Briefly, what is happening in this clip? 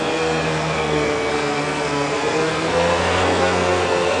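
Kenmore Progressive canister vacuum cleaner running with its power nozzle on carpet: a steady motor whine and hum whose pitch wavers slowly up and down. The canister has a Panasonic-made motor, a larger, slightly inferior version that sounds odd for this line of Panasonic-built Kenmore canisters.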